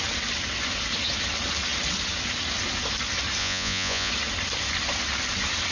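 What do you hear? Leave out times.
Chicken pieces and sliced onion sizzling in oil in a non-stick wok while being stirred with a silicone spatula, with a few faint clicks of the spatula.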